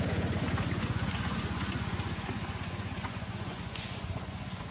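A small engine running with a low, rapid, even pulse that slowly fades.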